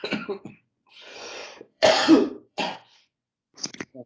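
A man coughing several times, with a breathy throat-clearing sound about a second in and the loudest cough about two seconds in, heard over a video-call microphone.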